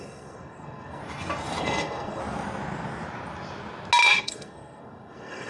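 Extruded aluminum mounting bars being handled, with a faint noisy swell of handling, then a single sharp metallic clink with a brief ring about four seconds in as the metal knocks together.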